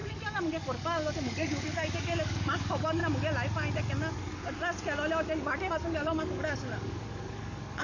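A woman talking continuously, with the low rumble of a motor vehicle's engine underneath that is strongest for the first four seconds or so and then fades away.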